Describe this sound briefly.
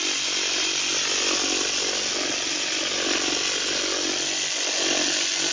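Cordless reciprocating saw running and cutting through a wooden board, a steady, fast chatter of blade strokes in the wood.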